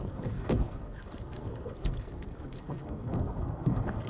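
Wind buffeting the microphone and sea water slapping on a sit-on-top kayak's hull, with a few sharp knocks, the loudest about a second in.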